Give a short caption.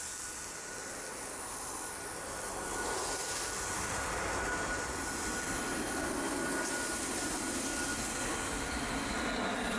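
Seasoned chicken breasts sizzling in hot oil on a Blackstone propane griddle's flat steel top.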